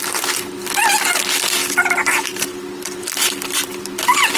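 Plastic cereal packet crinkling and rustling as it is pulled open and handled, with a cat meowing briefly about four times. A faint steady low hum runs underneath.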